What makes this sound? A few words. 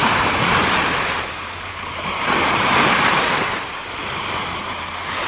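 ocean waves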